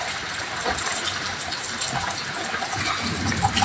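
Rain falling steadily, a soft pattering with scattered drips and taps.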